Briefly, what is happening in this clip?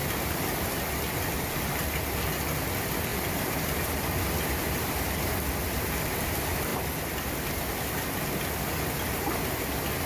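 Steady heavy rain, an even hiss.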